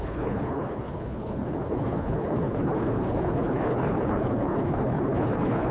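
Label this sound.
rocket launch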